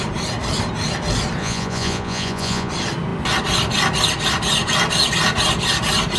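A file being draw-filed along a face of a steel muzzleloader rifle barrel, in quick, even rasping strokes. The strokes grow louder about halfway through.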